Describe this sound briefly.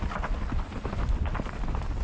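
Mountain bike riding a dirt trail, heard from an action camera: wind buffets the microphone in a steady low rumble, and the bike gives frequent short rattles and knocks over rough ground.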